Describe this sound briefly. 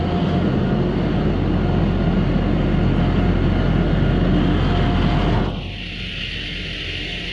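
John Deere 5045E utility tractor's three-cylinder diesel engine running as the tractor drives toward the camera, getting louder as it nears.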